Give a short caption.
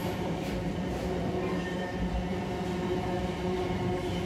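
Freight train wagons rolling steadily past: a continuous rumble of steel wheels on rail.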